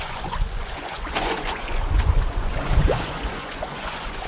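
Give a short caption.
Sea water rushing and splashing along the hull of a Westsail 32 sailboat under sail.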